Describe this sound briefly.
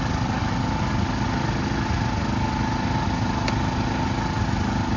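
Small engine running steadily, a constant low drone.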